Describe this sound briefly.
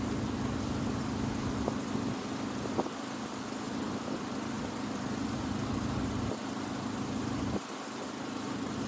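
Engine of the Tuula II wooden water bus running with a steady hum, heard from the deck.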